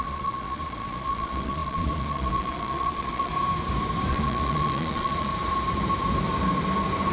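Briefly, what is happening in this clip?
Electric passenger train running along a station platform.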